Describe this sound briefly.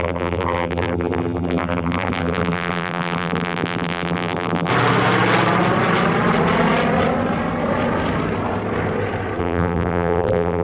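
FG-1D Corsair and F/A-18F Super Hornet flying past together in formation.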